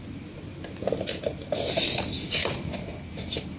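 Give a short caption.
Plastic parts of a Passat B5 centre air-vent grille being handled and fitted together: faint rustling and scattered small clicks of plastic louvers and tabs.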